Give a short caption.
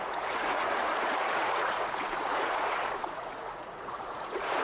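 Moving water.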